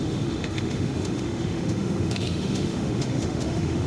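Steady low rumble of street traffic, with a few light clicks and clinks over it.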